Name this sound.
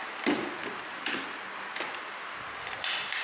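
throttle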